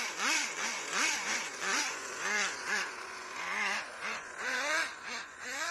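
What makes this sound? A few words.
nitro RC engine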